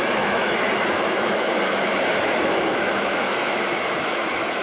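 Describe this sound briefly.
A locomotive-hauled passenger train of silver coaches passes close by on the near track.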